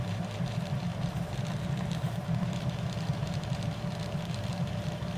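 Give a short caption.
Stepper motors of a home-built Prusa Mendel v2 3D printer buzzing in a constantly shifting pattern as the print head moves while printing PLA.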